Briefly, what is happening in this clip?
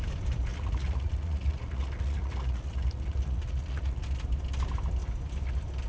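Inside a slowly moving vehicle on a gravel campground road: a steady low rumble of engine and tyres.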